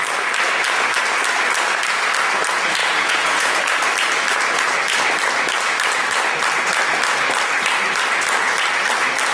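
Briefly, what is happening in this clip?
A large indoor audience applauding steadily for close to half a minute, many hands clapping at once.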